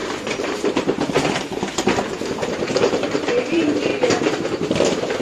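Busy street ambience: background chatter of passers-by with scattered knocks and clatter, the loudest knock about five seconds in.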